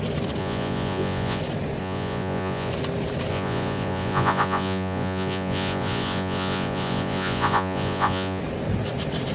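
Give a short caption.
Thin metal pick scraping and clicking against the tube slots of a truck radiator header, giving irregular light metallic ticks and rubbing, over a steady low hum.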